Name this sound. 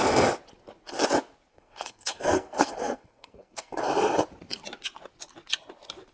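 noodle slurping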